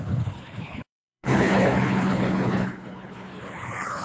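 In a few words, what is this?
road traffic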